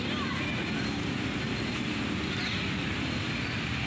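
Steady low outdoor rumble on a phone microphone, with faint distant voices and short high chirps.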